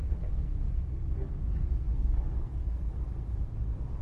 Grožnjan, Croatia - situation with two cats
two cats, one of them silent, walk, cars and toot, passer by, trash can, dry leaves
28 December 2012